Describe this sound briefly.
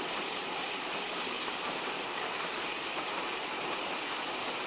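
Steady running noise of an Alco RS-8 diesel locomotive (OSE class A.201) hauling its train, heard out of the cab's side window: engine and wheels on rail together.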